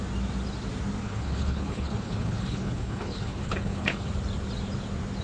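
Sharp plastic clicks and knocks as an IPDM circuit board is handled and fitted into its black plastic fuse-box housing: two close together about midway and a sharper one near the end, over a steady low hum.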